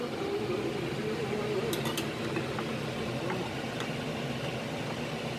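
Steady hum of a kitchen fan, with a few light clinks of a ceramic plate and utensils about two to four seconds in.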